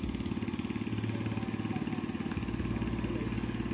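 Small engine of a pond-draining pump running steadily at an even speed. A short tick sounds near the end.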